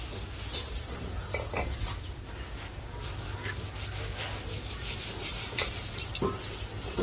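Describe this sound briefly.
A pot of fish soup at a rolling boil: a steady bubbling hiss.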